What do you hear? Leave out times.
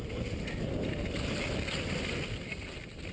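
Wind rumbling and buffeting across the microphone of a point-of-view camera on a skier's fast downhill run. It is a loud, steady rush with a few brief gusts and dips.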